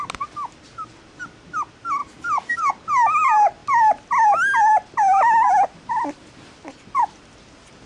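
Young mixed-breed puppies whimpering: a run of short, high cries that each fall in pitch, coming faster and louder in the middle and stopping about seven seconds in.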